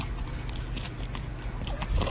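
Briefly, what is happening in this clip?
A cat meowing.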